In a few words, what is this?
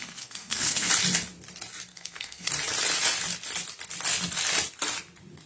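cleaning cloth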